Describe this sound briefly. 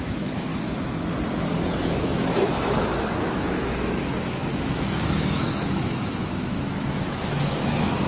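Passing road traffic.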